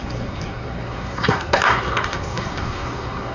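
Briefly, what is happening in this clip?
Kitchen clatter over a steady low hum: a handful of sharp clinks and knocks of a steel pan and utensils, spread out.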